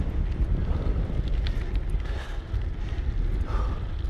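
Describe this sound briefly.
Wind buffeting the microphone of a camera riding on a moving bicycle, over the hiss of tyres on asphalt.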